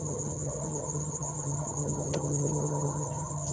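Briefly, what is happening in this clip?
Crickets trilling steadily in one continuous high-pitched note.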